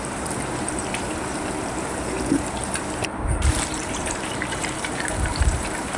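Flour-coated chicken pieces frying in shallow hot oil in a frying pan: a steady sizzle, with a few soft low bumps in the second half.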